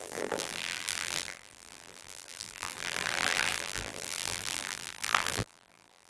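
A large cardboard drum-kit box being tipped over and shifted on a rubber floor mat: cardboard scraping and rustling in two stretches, with a few sharp knocks near the end before the sound drops off suddenly.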